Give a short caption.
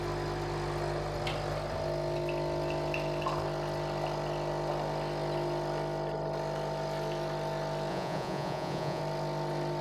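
KRUPS Nescafé Dolce Gusto Oblo capsule machine's pump running, a steady, even drone that starts suddenly, as the machine pushes hot water through a cappuccino milk pod and dispenses frothy milk into a glass.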